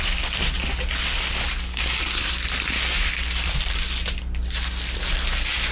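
Small clear plastic bags of diamond-painting drills crinkling as they are handled and laid out, with a brief lull a little past halfway.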